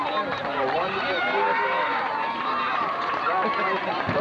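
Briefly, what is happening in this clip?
Crowd of many young players' voices chattering and shouting over one another on a football sideline.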